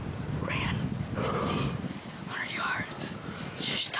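A boy whispering a few short phrases, with pauses between them.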